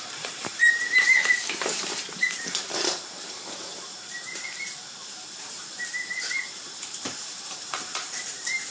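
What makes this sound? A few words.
emu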